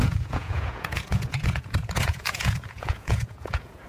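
Aerial fireworks in a professional display, going off in a rapid string of sharp bangs, several a second, that eases off near the end.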